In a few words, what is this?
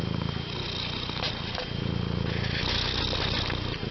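cat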